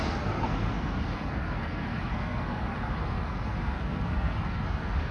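Steady low outdoor rumble of road traffic, with no distinct events.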